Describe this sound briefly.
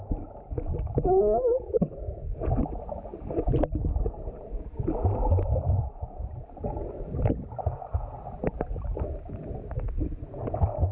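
Muffled underwater sound of water sloshing and gurgling around a submerged camera, with irregular swells and dull knocks.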